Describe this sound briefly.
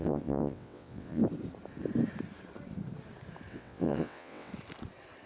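Footsteps crunching in snow.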